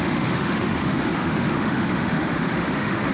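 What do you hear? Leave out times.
Ocean surf breaking and washing up the sand.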